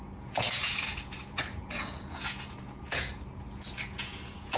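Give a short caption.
Stiletto heels striking a tile floor and stamping on toy cars.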